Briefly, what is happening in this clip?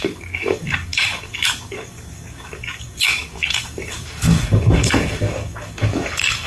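Close-up chewing of a person eating corn on the cob, with irregular wet mouth clicks and lip smacks.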